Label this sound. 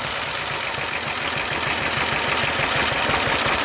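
motorcycle engine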